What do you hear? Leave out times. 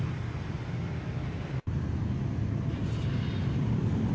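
City street traffic of mostly small motorbikes: a steady mix of engine and road noise.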